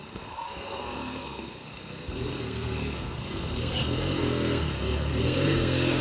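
1985 Honda ATC70 three-wheeler's small single-cylinder four-stroke engine running, faint at first and growing steadily louder from about one and a half seconds in.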